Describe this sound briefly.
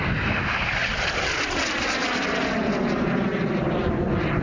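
Soko G-2 Galeb jet trainer flying past, its Rolls-Royce Viper turbojet loud and steady.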